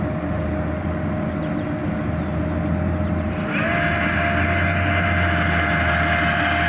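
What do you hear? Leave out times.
Electric ducted fans of a Supreme-Hobbies Airbus A320 RC model airliner spooling with a steady whine and rush of air.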